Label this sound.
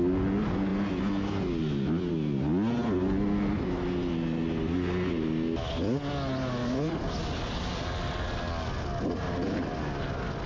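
motorcycle engine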